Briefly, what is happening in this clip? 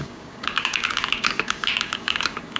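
Typing on an HH60 custom 60% mechanical keyboard with lubed Lilac linear switches, a POM plate and PBT keycaps.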